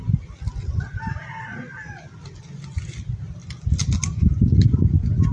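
A rooster crows about a second in. From about three and a half seconds in, a louder close rumbling and clicking takes over as hands grip and rustle the stalks of a bok choy plant.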